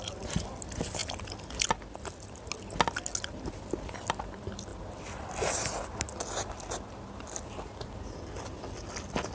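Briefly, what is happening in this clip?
Close-miked chewing and mouth sounds of a person eating rice and curry by hand, with frequent irregular sharp clicks and smacks.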